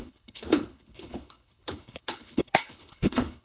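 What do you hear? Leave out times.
Cooked rice being stirred in its pot with a utensil.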